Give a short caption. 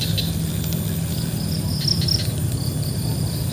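Insect chirping.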